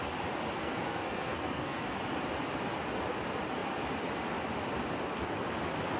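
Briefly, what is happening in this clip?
Creek water rushing over a low rock ledge in a small cascade.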